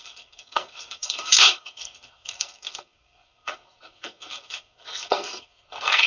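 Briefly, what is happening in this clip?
Screwdriver prying a laptop keyboard off its metal backing plate: scattered clicks and small snaps of plastic and metal.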